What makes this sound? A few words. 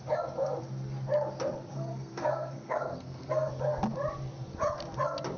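dog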